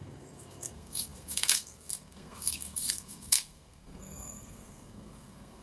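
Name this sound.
scissors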